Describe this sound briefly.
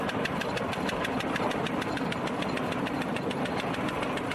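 Small engine of a narrow-gauge 'kuli' rail motor car running steadily with a fast, even beat as it hauls a trailer along the track.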